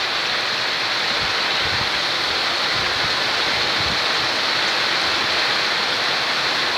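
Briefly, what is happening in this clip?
Heavy rain falling steadily, with a few louder drips landing now and then.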